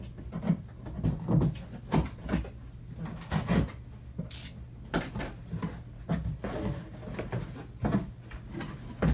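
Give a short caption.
Cardboard shipping box being opened by hand: the packing tape is slit and the box is scraped and handled, giving an irregular string of light knocks, taps and rubbing sounds.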